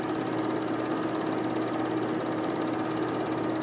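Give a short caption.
8mm film projector running: a steady mechanical whirr and clatter with a constant hum.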